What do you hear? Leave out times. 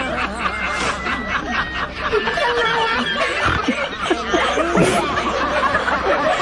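Laughter that goes on without a break.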